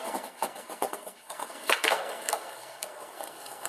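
Skateboard trick on a low concrete ledge: a sharp clack of the board at the start, a scrape along the ledge, then louder clacks as the board lands about two seconds in, followed by wheels rolling on concrete.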